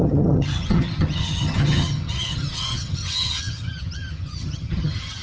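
Wind and road rumble from the moving vehicle, cut off abruptly under a second in, then several birds chirping and calling over a faint low hum.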